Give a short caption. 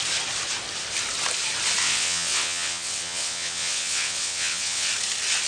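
Water from a garden hose spraying and splashing on a lying elephant's wet hide, a steady hiss with scattered splashes, while it is scrubbed down.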